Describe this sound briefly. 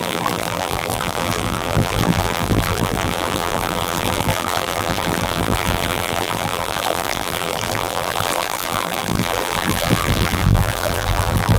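Small waves lapping and splashing against shoreline rocks in the shallows, with wind rumbling on the microphone in gusts.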